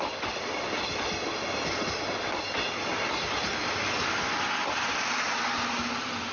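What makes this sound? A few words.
steam train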